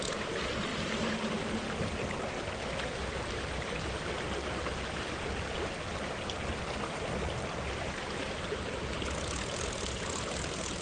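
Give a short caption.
Creek water running steadily over a shallow gravel riffle.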